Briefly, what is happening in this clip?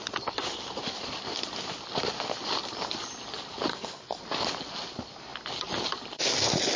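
Footsteps crunching through leaf litter and dry sticks.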